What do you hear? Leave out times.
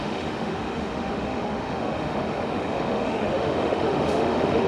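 Diesel-hauled passenger train of maroon coaches running through a station.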